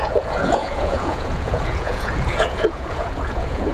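Strong wind buffeting the microphone over a choppy sea, a steady low rumble, with waves splashing and slapping irregularly.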